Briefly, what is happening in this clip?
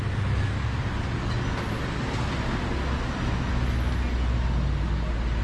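Street traffic.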